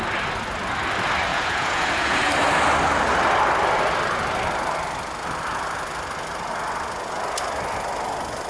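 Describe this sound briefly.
Boeing 737's twin turbofan jet engines at taxi power as the airliner rolls past.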